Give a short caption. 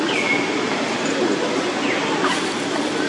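Steady outdoor background hiss with several short, high-pitched chirping calls, some falling in pitch, scattered through it.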